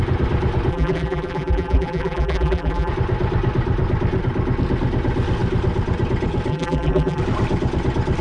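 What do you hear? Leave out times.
Boat engine running steadily at an even speed, with a fast, regular throb.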